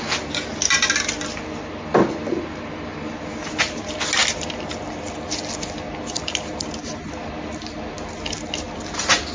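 Handling noises: plastic drop sheeting rustling and light scattered knocks and clicks, with one sharper knock about two seconds in. A steady low hum runs underneath.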